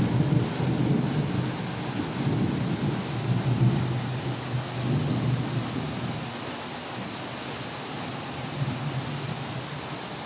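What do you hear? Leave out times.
Heavy rain pouring down steadily onto a flooded road.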